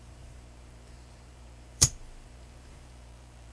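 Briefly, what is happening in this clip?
Casino chips and dice being handled on a felt craps table.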